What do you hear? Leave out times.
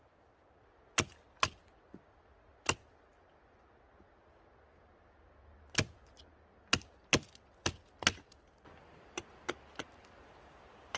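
Sharp chopping strikes of a tool on wood, about fifteen blows in irregular clusters.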